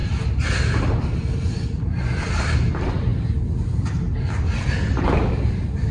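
A man breathing hard while doing side-to-side squat steps, about one breath every three-quarters of a second, over a steady low hum of the hall.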